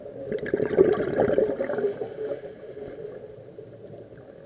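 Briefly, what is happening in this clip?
Scuba diver breathing through a regulator, heard underwater.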